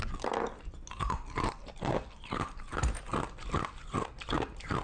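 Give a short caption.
Hard ice cubes being bitten and chewed, a dense run of sharp crunches and cracks with louder bites here and there.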